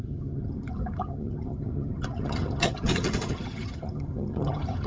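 Water lapping and trickling around a small boat's hull, with a loud knock and a short splash about three seconds in.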